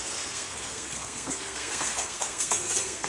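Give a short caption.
Loaded freight hopper cars rolling slowly past, their wheels clicking and clanking over the rail joints in an uneven rhythm.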